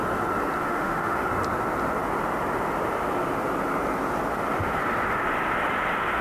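Boeing 747-400F's four GE CF6 turbofan engines running as the jet moves on the runway: a steady rushing with a high whine, growing louder about four and a half seconds in.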